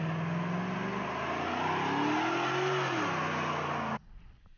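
Pickup truck engine running loudly and revving, its pitch climbing and then dropping about three seconds in. It cuts off suddenly after about four seconds.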